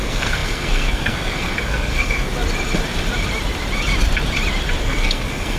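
Water slapping against a small fishing boat's hull, with a few light knocks over a low steady rumble.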